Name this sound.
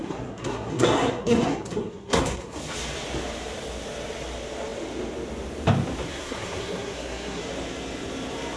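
dishes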